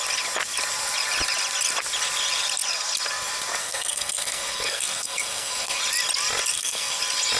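Scattered light clicks and taps of hand tools and plastic bumper parts as the fog light assemblies are worked loose from a pickup's front bumper, over a steady high hiss.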